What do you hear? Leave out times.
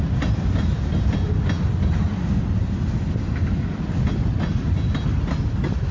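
Freight train cars (tank car, flatcar and covered hoppers) rolling past, a steady heavy rumble with the wheels clicking over rail joints.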